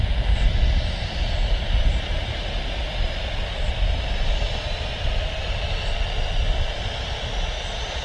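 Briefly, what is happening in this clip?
Airbus A320 jet engines spooling up to takeoff thrust.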